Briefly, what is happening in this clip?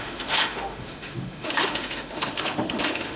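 35 mm film projector mechanism clattering and clicking over a steady electrical hum.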